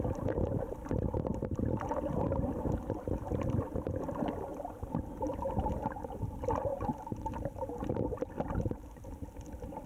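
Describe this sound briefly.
Muffled underwater sound from a camera held below the surface: water sloshing and gurgling against the housing, with a faint steady hum underneath.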